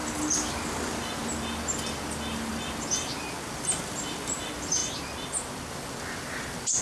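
Small songbirds giving short, high chirps and quick downward-sweeping call notes, with a fast run of softer notes in the middle and the loudest chirp near the end.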